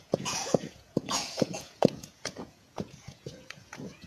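A wooden stirring stick turning thick tuwon masara (maize-flour swallow) in a metal pot: about a dozen short, irregular knocks against the pot, with soft scraping between them.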